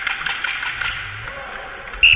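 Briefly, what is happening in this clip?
Ice hockey practice on the rink: skate blades scraping the ice and sticks clacking on pucks and ice, in a steady hiss dotted with sharp clicks.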